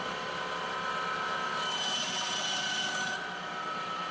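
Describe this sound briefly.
A 9-inch benchtop band saw runs steadily while its blade cuts a curve through a thin wooden board. The cutting comes in several separate stretches of rasping hiss, with lighter running between them.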